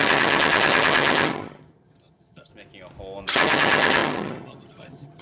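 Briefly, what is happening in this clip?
PKM belt-fed machine gun (7.62×54mmR) firing on full auto in three bursts.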